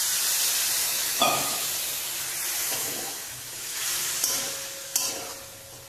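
Water added to hot oil and spice-fried potatoes and peas in a metal pot sizzles loudly, the hiss fading slowly over several seconds. A few sharp clinks of the stirring spoon against the pot come through it.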